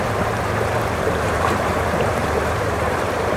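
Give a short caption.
River water rushing steadily over a shallow rocky riffle.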